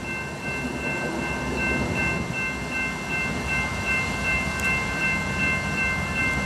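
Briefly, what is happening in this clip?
Grade-crossing bell ringing steadily over the low rumble of an approaching freight train.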